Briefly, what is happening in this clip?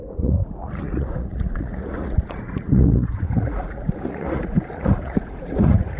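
Seawater splashing and sloshing against a surfboard moving through the surf, heard close up from a board-mounted camera, with uneven louder splashes and wind on the microphone.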